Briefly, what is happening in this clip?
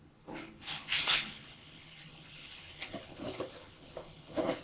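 Aluminium drink can being crushed in one hand.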